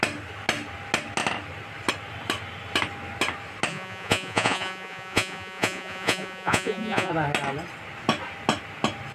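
Hand hammer striking a red-hot iron cleaver blade on a small anvil, hot-forging the blade. The blows are sharp and come at a steady pace of about two a second.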